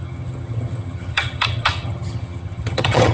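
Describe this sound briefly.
Soft modelling clay being peeled and torn from a thin clear plastic mould and handled.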